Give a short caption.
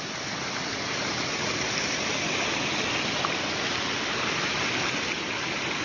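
Small rocky forest stream rushing over stones, a loud steady flow of water.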